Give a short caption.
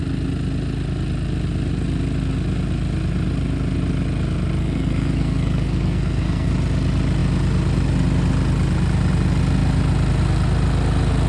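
Cub Cadet 760 ES 33-inch walk-behind mower engine running steadily while cutting grass, growing louder as the mower comes closer.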